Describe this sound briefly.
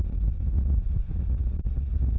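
Wind buffeting a side-mounted camera microphone over the low rumble of an SUV's tyres and running gear on a sandy dirt trail.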